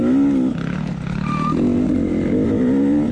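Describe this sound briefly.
Off-road dirt bike engine revving and easing off over and over.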